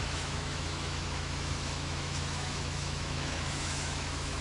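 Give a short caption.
Pressure washer running steadily with the hiss of its spray, soft washing a house wall with a downstreamed sodium hypochlorite mix.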